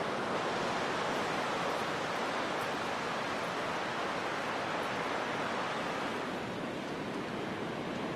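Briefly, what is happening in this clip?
Ocean surf washing steadily on the shore, swelling and easing as waves break.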